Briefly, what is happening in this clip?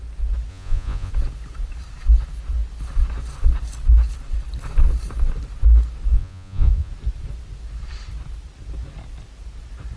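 Running footfalls picked up through a head-mounted camera.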